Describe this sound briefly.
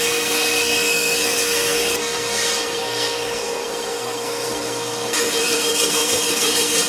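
Table saw running and ripping a taper along a walnut leg held in a tapered leg jig: a steady blade whine under the cutting noise.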